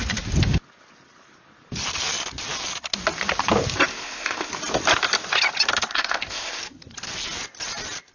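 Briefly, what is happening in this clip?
Hand and tool work on timber: repeated knocks, clatters and rattles, changing abruptly several times.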